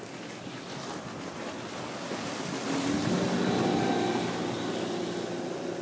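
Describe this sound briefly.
Wind buffeting the microphone over water rushing past the hull of a small sailing outrigger boat under way.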